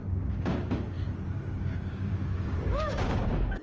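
Horror-film soundtrack: a low, steady, ominous drone with a sharp hit under a second in, then a louder gunshot about three seconds in, with a brief pitched cry over it. The sound cuts off suddenly just before the end.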